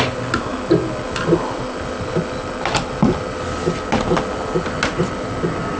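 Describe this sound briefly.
Camcorder handling noise: scattered sharp clicks and taps, about nine at uneven intervals, over a faint steady electrical hum.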